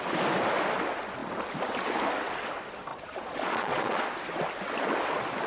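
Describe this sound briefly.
Sea waves surging and washing.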